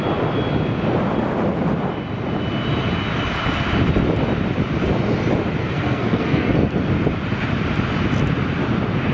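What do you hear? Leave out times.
Twin-engine jet aircraft close by, their engines running loud and steady.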